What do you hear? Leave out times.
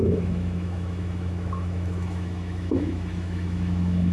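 A steady low electrical-sounding hum.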